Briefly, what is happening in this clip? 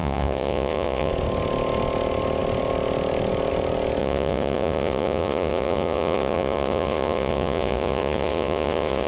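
Go-kart engine running hard on the track, a steady high-revving buzz.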